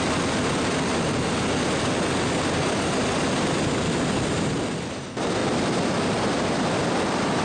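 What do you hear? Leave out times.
Steady, loud rush of wind over the microphone with engine noise beneath, from a BMW R1150GS Adventure motorcycle at road speed.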